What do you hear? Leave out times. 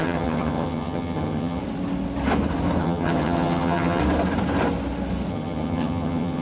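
MST crawler excavator's diesel engine running under load as the bucket digs into broken rock.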